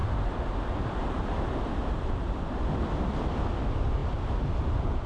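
Strong wind buffeting the microphone, with ocean waves breaking on the shore underneath, a loud and steady rumble.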